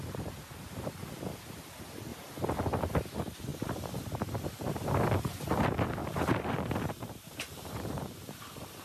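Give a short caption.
Typhoon-force wind gusting hard, buffeting the phone's microphone.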